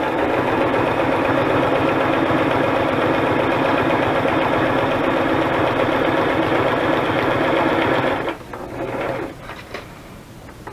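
Sewing machine running steadily as it stitches through paper, then stopping abruptly about eight and a half seconds in; a few faint clicks follow.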